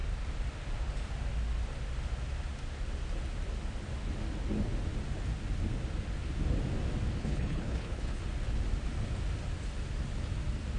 Berlin Bürknerstr., backyard window - thunderstorm approaching
26.05.2009, 14:00 thunderstorm approaching, wind rising, first raindrops falling.
Berlin, Germany, 26 May, 14:00